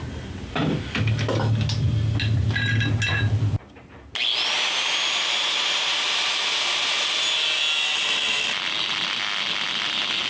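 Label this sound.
angle grinder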